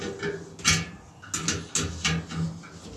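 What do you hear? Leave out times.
Spoke key clicking onto and turning spoke nipples on a rear wheel, with irregular metallic clicks and scrapes as the spokes are tensioned and gloved hands brush and squeeze them.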